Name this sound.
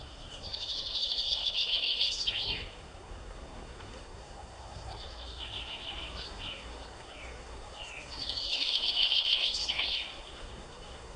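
bird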